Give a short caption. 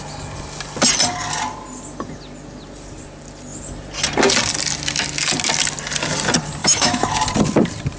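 Firewood logs being split in a water-hydraulic log splitter: four long bursts of wood cracking and splintering with clattering pieces and short creaks. The last burst ends in two sharp cracks.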